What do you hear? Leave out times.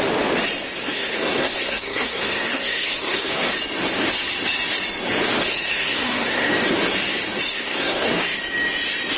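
Freight cars rolling past on a curve: a steady rumble of steel wheels on rail.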